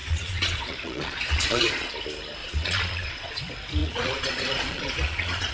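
Water splashing and bubbling in a nearly drained biofloc fish tank, with fish thrashing in the shallow water and aeration hoses bubbling; faint voices in the background.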